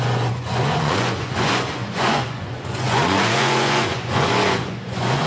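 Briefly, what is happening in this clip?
Bigfoot monster truck engine revving hard and falling off again and again, its pitch rising and dropping with each push of the throttle as the truck charges over a car-crush jump.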